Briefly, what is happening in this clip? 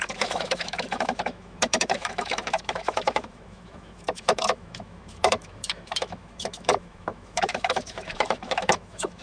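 A metal spoon stirring and whisking cream sauce in a plastic measuring jug, rapid clicking and scraping against the jug's sides in spurts with short pauses.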